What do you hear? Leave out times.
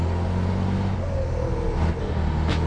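Scania 112 truck's diesel engine running steadily under way, heard from inside the cab.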